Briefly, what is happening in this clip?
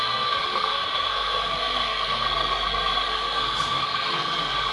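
Hydraulic pump of a radio-controlled model excavator running with a steady, high whine while the grapple is worked.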